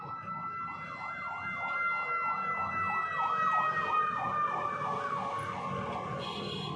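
An emergency-vehicle siren wailing. Its pitch climbs slightly and then slides slowly down, it is loudest around the middle, and a faster warbling tone runs beneath it over a low rumble.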